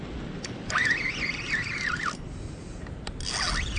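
Spinning fishing reel whining in two uneven, wavering spurts, the first about half a second in and the second near the end, as a hooked fish is fought on a bent rod. A low wind rumble on the microphone runs underneath.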